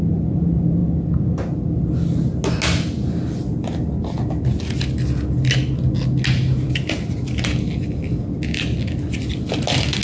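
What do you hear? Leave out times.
Scattered small clicks and taps of makeup containers and tools being handled.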